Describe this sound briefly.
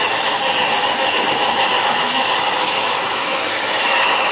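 HO scale model train running on the layout track: a steady rolling clatter of small wheels on rail.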